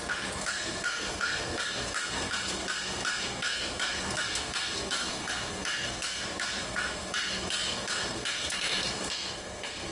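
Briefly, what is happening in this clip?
Hand hammer forging a red-hot steel tong blank on an anvil, shaping the jaw and boss of a quarter-inch tong.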